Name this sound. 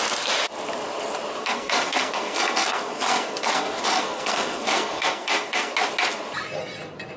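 frying oil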